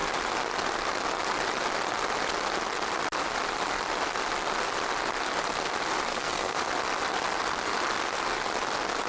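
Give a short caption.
Steady rain falling on trees, an even patter that holds at the same level throughout.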